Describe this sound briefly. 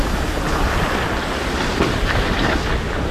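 Wind rushing over the microphone of a skier's action camera during a downhill run, mixed with skis hissing and scraping over groomed snow.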